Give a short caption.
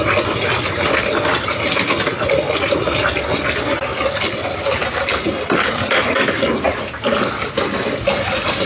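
Milk squirted by hand from the teats in quick alternating jets, splashing into milk in a plastic bucket, over a steady hum.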